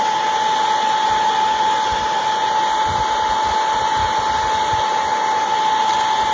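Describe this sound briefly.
Handheld hair dryer running steadily on high: a rush of blown air with an unchanging whine from its fan motor.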